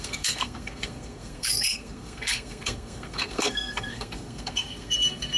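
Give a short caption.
Irregular sharp metallic clicks and clinks from the steel fittings of a wrench's tether rig strained by an MRI magnet's pull.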